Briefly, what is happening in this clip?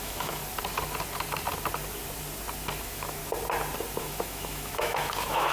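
Sparse clicks and taps of a computer keyboard and mouse, a few of them sharp, over a faint steady low hum.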